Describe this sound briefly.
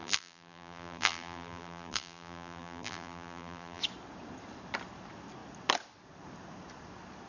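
A ceremonial rifle inspection by honor guards: sharp clicks and smacks of white-gloved hands slapping and handling a wooden-stocked M14 rifle and its bolt, with heel clicks of tapped dress shoes.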